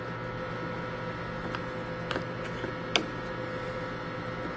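Plastic measuring spoon stirring cornstarch slurry in a plastic bowl, giving a few soft clicks against the bowl, over a steady electrical hum.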